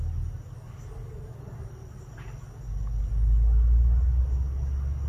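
Low rumble that drops away about half a second in and swells back up from about three seconds in.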